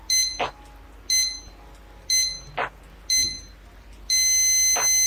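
DGT 2500 chess clock's low-time warning: four short beeps about a second apart as the last seconds run down, then one long beep of about a second as the time runs out and the player flags. A few soft clicks fall between the beeps.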